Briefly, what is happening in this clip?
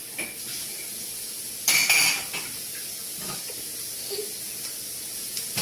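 Metal fork clinking and scraping against a stainless steel bowl of spaghetti: a few scattered clinks.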